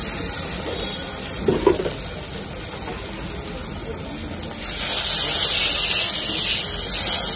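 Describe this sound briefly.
A metal spatula clicks against a wok of frying vegetables.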